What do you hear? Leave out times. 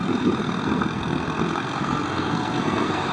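A farm tractor's diesel engine running under load while working through flooded paddy mud.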